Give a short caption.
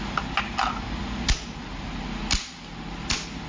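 100 A four-pole moulded case circuit breaker worked by hand at its handle: a few light clicks.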